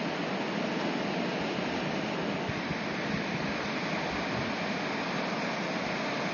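Steady rushing of a river running high and fast, swollen and muddy after heavy rain.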